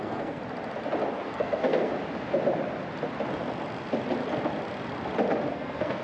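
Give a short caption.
Wind buffeting the microphone outdoors, a rushing noise that rises and falls in uneven gusts.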